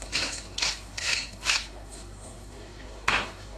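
Pepper mill grinding black pepper over a bowl of batter: four short gritty twists about half a second apart, then a single louder rasp near the end.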